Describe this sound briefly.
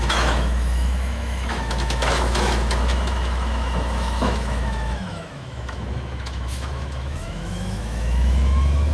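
Automated side-loader garbage truck collecting curbside carts: the diesel engine runs steadily under repeated knocks and bangs from the grabber arm and carts, with air brakes hissing.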